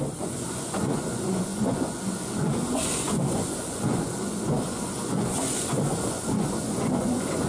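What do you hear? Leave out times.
Steam hissing from the LSWR 0298 Class Beattie well tank locomotive.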